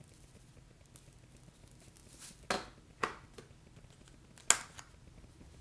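Salt shaker and black-pepper tin handled over a countertop while seasoning food: faint shaking, then three sharp clicks and knocks in the second half, the last the loudest.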